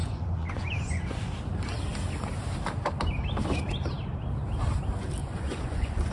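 Birds chirping over a low steady background rumble, with a few sharp clicks about two and a half seconds in from a hard plastic tool case being handled.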